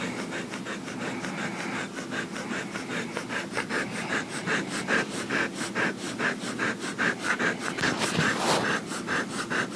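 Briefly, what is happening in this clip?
Siberian husky panting close to the microphone, a quick, steady rhythm of breaths.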